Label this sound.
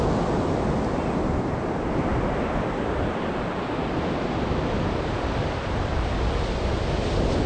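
ocean surf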